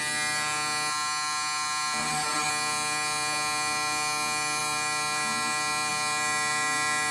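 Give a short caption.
Corded electric hair clippers running with a steady buzz while cutting hair at the temple and sideburn.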